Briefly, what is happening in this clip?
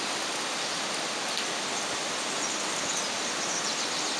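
Steady, even rushing background noise with no speech. A few faint, high, falling chirps and two or three small clicks stand out from it.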